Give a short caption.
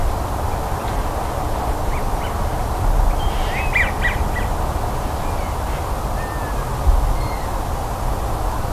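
A distant flock of geese calling, a steady chattering chorus with occasional single, higher calls standing out.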